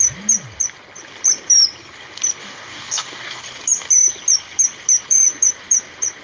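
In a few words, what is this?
chirping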